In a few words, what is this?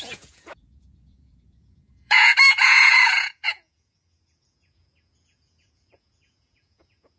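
rooster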